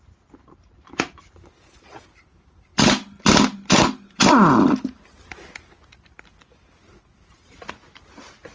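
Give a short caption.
About nine sharp hammer taps on a socket, driving it down onto a crankshaft pulley bolt of a BMW N54 engine.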